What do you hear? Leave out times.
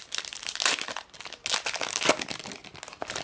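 Foil Pokémon TCG booster pack wrapping being torn open and crinkled, in two spells of tearing.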